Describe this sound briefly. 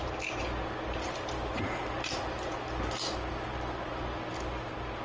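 Cooked crab shell being cracked and snapped apart by hand.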